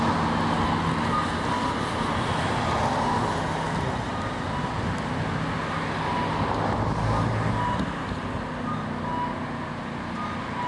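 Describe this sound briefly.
Steady city road traffic, cars running past, mixed with a street-running electric tram moving along its track beside the road.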